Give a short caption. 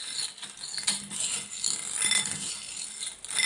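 Glossy slime being kneaded by hand into small beads in a glass bowl: a dense run of irregular clicks, crackles and clinks as the beads rattle against the glass and the slime is pressed.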